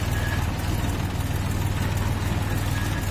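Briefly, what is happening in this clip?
Farm tractor engine running steadily as the tractor drives along, heard from the driver's seat, with small shifts in engine speed.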